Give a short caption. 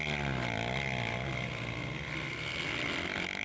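Motocross dirt bikes riding through a berm corner, their engines revving up and down as the riders throttle through the turn.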